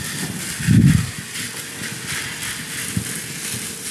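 Crepe batter sizzling in a hot nonstick skillet as it is poured in and the pan is tilted to spread it, with a short dull knock about a second in.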